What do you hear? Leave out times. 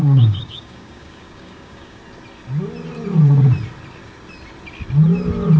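Old male lion roaring.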